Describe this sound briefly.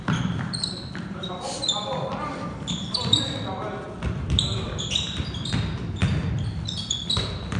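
Pickup basketball game on a hardwood court: the ball thuds as it is dribbled and bounced, sneakers give short high squeaks, and players' voices come and go.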